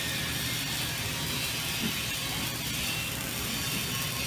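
Electric arc welding on a large pipe: the arc crackles and hisses steadily.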